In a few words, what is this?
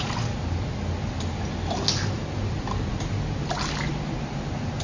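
filling machine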